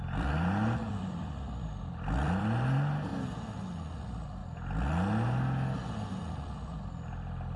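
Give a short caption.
Cummins 5.9 L 24-valve inline-six turbo-diesel.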